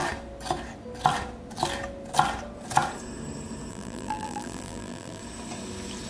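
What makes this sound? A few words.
knife chopping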